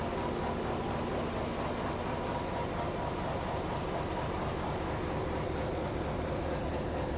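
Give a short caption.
Large diesel main engines of a cruise ship running in the engine room: a loud, steady machinery drone with a fast, even low throb underneath.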